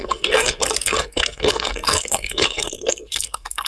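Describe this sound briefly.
Close-miked chewing of raw shrimp topped with flying fish roe: wet, squishy mouth sounds with a dense crackle of tiny clicks. The chewing comes in three bouts.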